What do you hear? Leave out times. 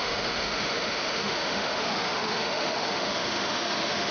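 CNC bridge saw's large circular blade cutting a stone slab, a loud steady hissing grind.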